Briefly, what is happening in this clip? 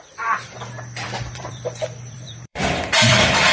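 Chickens in a yard.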